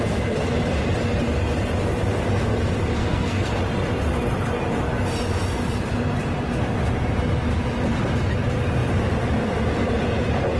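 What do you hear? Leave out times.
Double-stack intermodal well cars rolling past: a steady, loud run of steel wheels on the rails, with no locomotive in the sound.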